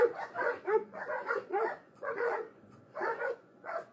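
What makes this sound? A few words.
dog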